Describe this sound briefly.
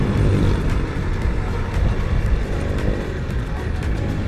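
Kawasaki Ninja 150 two-stroke single-cylinder engine running while riding slowly in traffic, through a noisy non-standard exhaust, with wind noise on the handlebar-mounted microphone.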